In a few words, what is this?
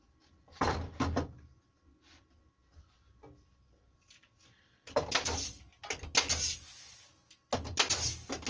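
nail gun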